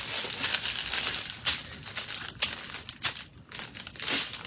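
Plastic protective film on a diamond painting canvas crinkling and rustling as hands spread and smooth the canvas flat, in irregular rustles with sharp crackles.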